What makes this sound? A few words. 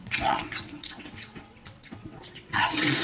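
slurping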